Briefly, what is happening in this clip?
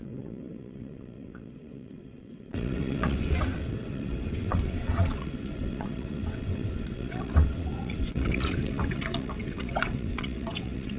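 A run of kitchen sounds. First a wooden pestle grinds tea leaves in a ceramic mortar.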